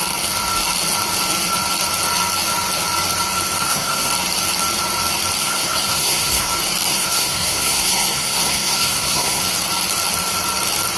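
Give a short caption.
Hand-held die grinder running steadily, its single-cut burr cutting lightly into the aluminium bowl of a Toyota 2JZ-VVTi cylinder head port: a quick rough-out pass in hand porting.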